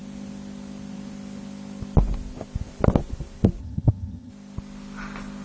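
Lego ellipsograph being handled and turned, its plastic parts giving a quick cluster of sharp clicks and knocks over about two seconds, over a steady low electrical hum.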